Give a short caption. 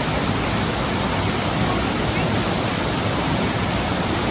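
Waterfall cascading over rock into a plunge pool: a steady, even rush of falling water.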